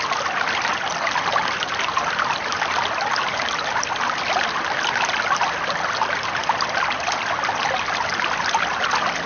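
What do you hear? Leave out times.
Stream water running over rocks: a steady rushing and babbling splash with no let-up.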